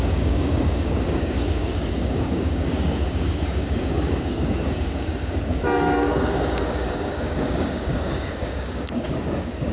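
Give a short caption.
Horn of an Amtrak P42DC diesel locomotive leading a passenger train.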